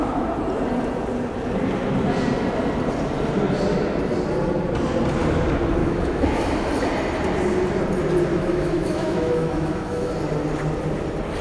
wiesbaden, kurhausplatz: kurhaus - the city, the country & me: foyer
visitors in the foyer topped by a 21 m high dome
the city, the country & me: may 6, 2016
Wiesbaden, Germany, 6 May 2016